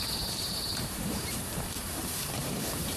Bourgueil, France - Cows eating grass in Bourgueil
Cows pushing their heads through a squeaky metal fence, breathing on the sound recorder to eat grass.
The grass is always greener on the other side...